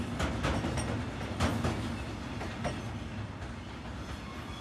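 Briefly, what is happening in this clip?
Freight train hopper wagons rolling away on the track.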